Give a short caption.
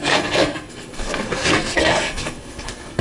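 Pots and pan lids clattering and knocking as a lid is fetched out of a kitchen cupboard.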